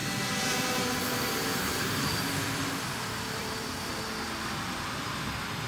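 A diesel passenger train passing close by, led by an FS ALn 668 diesel railcar: a steady rumble of wheels and running gear on the rails.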